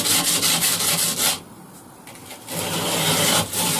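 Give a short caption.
Handmade puukko knife blade drawn in pulling strokes across an old worn abrasive grinding belt, sharpening it toward a zero scandi grind: a continuous rasping scrape in long runs, broken by a few brief pauses.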